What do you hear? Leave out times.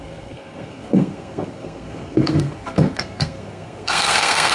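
Cordless drill boring out the centre hole of a plastic fan-blade hub. A few handling knocks come first.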